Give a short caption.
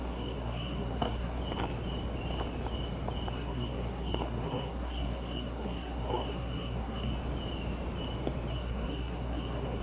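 Night insects.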